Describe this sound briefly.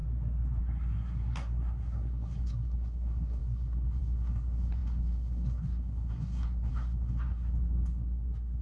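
Steady low hum of room and recording noise, with scattered small clicks and taps now and then.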